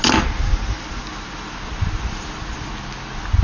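A single sharp snip of scissors cutting a strand of crochet yarn, about a third of a second in. Then quiet room tone with a faint soft knock near the end.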